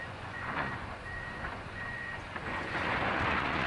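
Komatsu excavator's backup alarm beeping at a steady pace over its running engine. Near the end the beeps give way to a louder rushing noise as the base of the brick smokestack starts to crumble in a cloud of dust.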